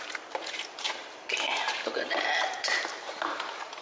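Silicone spatula stirring and folding creamy fruit cocktail in a plastic tub: wet squelching with irregular light clicks and knocks of the spatula against the plastic.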